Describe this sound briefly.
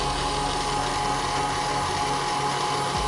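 KitchenAid Artisan stand mixer running steadily, its wire whisk beating cream cheese and cream with icing sugar until the cream stiffens.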